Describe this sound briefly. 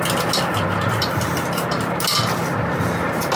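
A few scattered light clicks and knocks of hand tools and parts being handled on the engine, over a steady low hum.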